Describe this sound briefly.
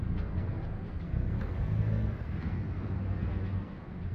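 Hyundai YF Sonata engine running at idle with a steady low hum as the car is moved a short way.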